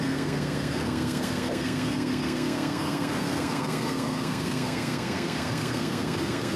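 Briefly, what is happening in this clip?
Steady hum of a motor vehicle engine running, over a constant outdoor hiss.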